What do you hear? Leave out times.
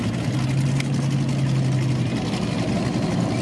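Several sedan race cars' engines running at low revs with occasional blips of throttle as the cars roll past slowly on dirt, a steady overlapping engine sound.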